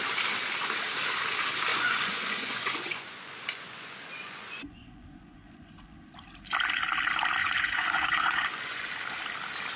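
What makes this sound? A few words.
birds, water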